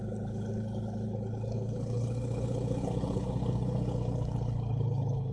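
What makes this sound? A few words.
elephant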